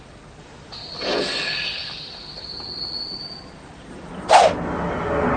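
A soft hiss with a thin, high, steady whine lasting about three seconds, fading out; then a short, loud whoosh a little past halfway.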